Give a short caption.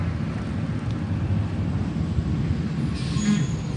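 Rear-loader garbage truck's diesel engine running steadily as the truck drives past.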